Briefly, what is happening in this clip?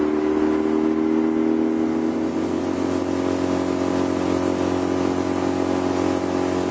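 Outboard motor on a small fishing boat throttling up.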